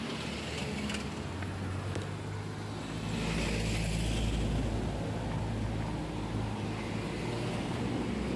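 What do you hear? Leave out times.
Road traffic: car engines running on the road alongside.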